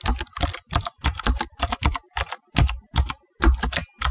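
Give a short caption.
Typing on a computer keyboard: after a short silence, a quick flurry of keystrokes.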